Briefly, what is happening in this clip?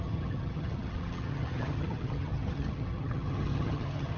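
Caterpillar 320C excavator's six-cylinder diesel engine running steadily under load as it digs rubble and swings to load a dump truck, with scattered knocks and clatters of debris hitting the bucket and truck bed.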